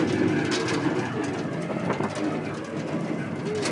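Boat engine running steadily, with water splashing against the hull and a few sharp clicks. A short rising-and-falling tone comes near the end.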